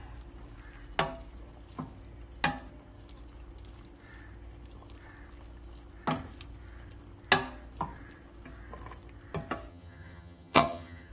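A wooden spoon stirs shredded macapuno coconut strips in a stainless steel pot, knocking against the pot's side at irregular intervals of a second or more. The loudest knocks come in the second half.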